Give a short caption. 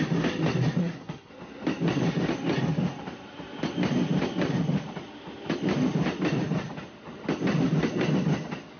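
JR East E233-series electric train rolling past at a steady pace.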